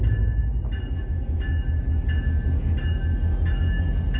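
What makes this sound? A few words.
diesel locomotive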